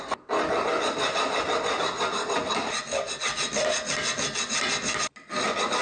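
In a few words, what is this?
file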